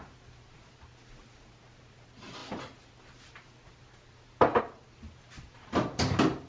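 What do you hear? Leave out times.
A few scattered knocks and clunks of kitchen containers and a door being handled, as food is taken out of the refrigerator and set on the counter.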